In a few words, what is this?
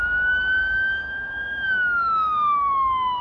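siren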